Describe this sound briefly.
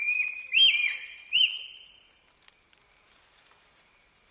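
A group of bonobos (pygmy chimpanzees) giving high-pitched calls.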